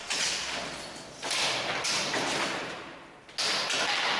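Table football being played: several sharp knocks as the ball is struck by the figures on the rods and bangs against the wooden table.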